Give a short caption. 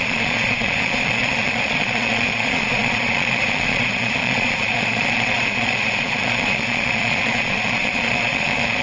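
Single-engine propeller plane in cruise flight: the engine and propeller give a loud, steady drone with rushing airflow, picked up by a microphone mounted outside on the fuselage.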